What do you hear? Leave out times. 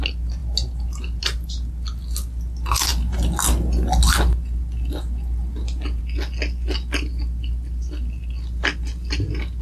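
Close-miked chewing and crunching of fried pork intestines (isaw).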